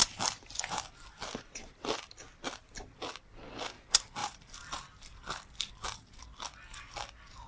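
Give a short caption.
Mouth chewing a crunchy oil-fried mix of perilla seeds, pumpkin seeds, flaxseeds and chili: a quick, unbroken run of crisp crackling crunches.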